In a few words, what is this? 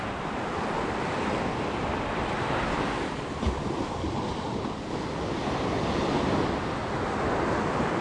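ocean waves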